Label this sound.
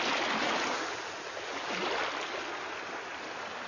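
sea waves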